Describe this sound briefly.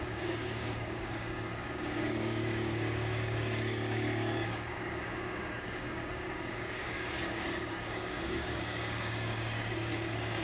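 Wood lathe spinning an alder blank while a hand-held turning tool cuts it, a continuous scraping cut over the lathe's steady hum. The cut swells and eases several times as the tool is pushed along the curve.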